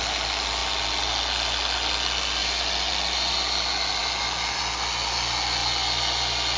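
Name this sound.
polisher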